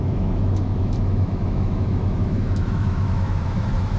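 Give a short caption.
Steady low drone of a 690 hp John Deere X9 1100 combine at work, heard inside its cab, with a few faint ticks.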